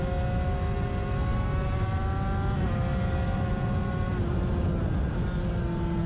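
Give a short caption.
1995 Aprilia RS250's two-stroke V-twin engine at racing speed.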